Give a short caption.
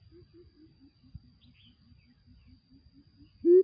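Greater coucal hooting: a faint, distant series of deep hoots.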